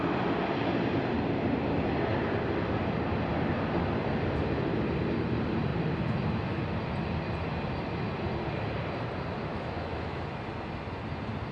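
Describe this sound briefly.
Boeing 737-800's CFM56-7B turbofan engines at takeoff thrust.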